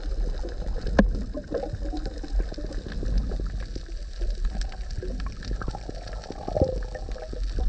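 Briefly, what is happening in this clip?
Water splashing and knocking as the camera goes under.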